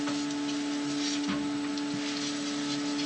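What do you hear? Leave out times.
A small pump or compressor runs with a steady hum under a hissing spray as a refrigerator condenser coil is washed out over a sink.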